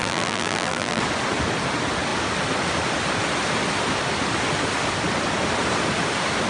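The steady rush of a river in flood, its fast, muddy brown water churning over the whole width of the channel.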